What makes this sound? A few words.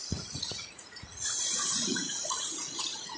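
water splashing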